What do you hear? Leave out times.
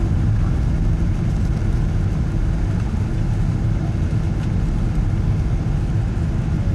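Steady cabin rumble of an ANA Boeing 777-200 airliner in flight: engine and airflow noise heard from inside the passenger cabin, low and even, with no sharp events.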